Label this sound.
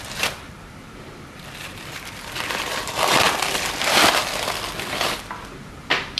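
crinkling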